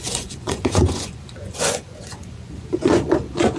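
Plastic fidget toys, pop tubes among them, being picked up and moved by hand: faint, irregular light clatters and scrapes, bunched near the start and again near the end.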